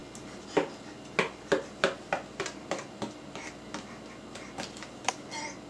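A baby tapping a plate: a run of about a dozen light, sharp clicking taps at an uneven pace, roughly three a second.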